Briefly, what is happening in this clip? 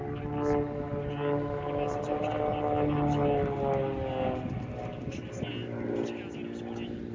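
Aerobatic monoplane's piston engine and propeller droning in flight.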